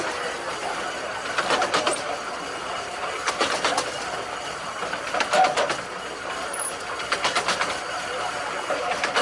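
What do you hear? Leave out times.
15-inch gauge railway carriage running along the track, heard from an open window.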